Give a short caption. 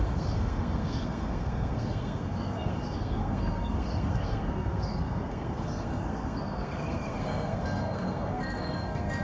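Wind chimes ringing over steady outdoor wind noise.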